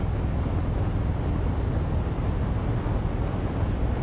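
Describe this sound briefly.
Motorcycle running at road speed, with a steady rush of wind over the microphone mixed with engine and road noise.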